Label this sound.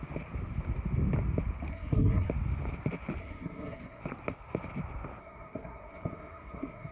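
footsteps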